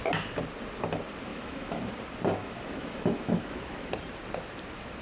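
A ceramic mug being taken out of its cardboard box and handled: scattered light knocks and clicks of the mug and packaging, the loudest about two seconds in, with a few more in the second after.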